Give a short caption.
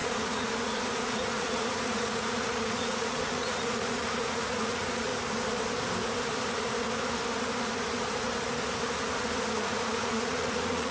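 Steady, unbroken hum of many Japanese honeybees flying around their hive: a colony at swarming time.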